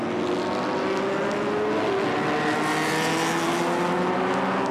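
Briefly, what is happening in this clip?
Several racing car engines accelerating, their notes rising in pitch and overlapping.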